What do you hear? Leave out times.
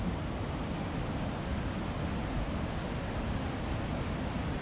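Whitewater rapids rushing loud and steady, heard up close from the river.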